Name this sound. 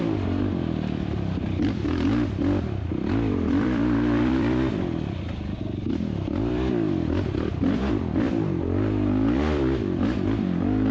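ATV engine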